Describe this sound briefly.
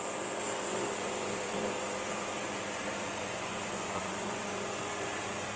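Band sawmill cutting a board from a walnut log.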